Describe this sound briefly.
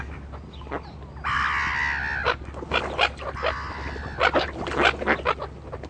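Mallard ducks and gulls calling in a noisy group.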